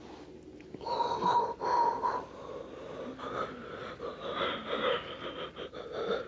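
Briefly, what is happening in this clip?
Toy train cars rolling along a plastic toy track.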